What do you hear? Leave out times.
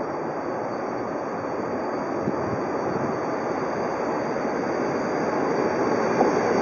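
Green Cargo Rc4 electric locomotive hauling a freight train past, with wagons and wheels rolling by in a steady rush of noise that grows louder as the train comes close, and a steady high whine on top.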